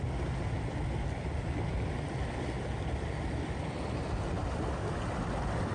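Floodwater rushing steadily across a flooded road and footpath, an even wash of water noise, with two brief knocks near the end.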